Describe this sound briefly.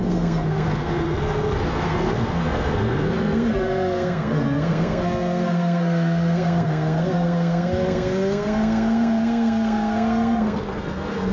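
Drift car's engine at high revs, heard from inside the cockpit.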